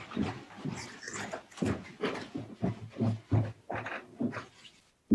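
A dog whimpering and whining in a string of short, faint sounds, several a second, with a brief pause near the end.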